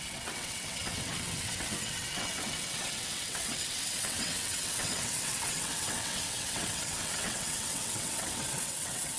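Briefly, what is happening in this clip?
LMS Jubilee class 4-6-0 steam locomotive 45596 Bahamas hissing steam as it moves slowly, over a low rumble from the engine.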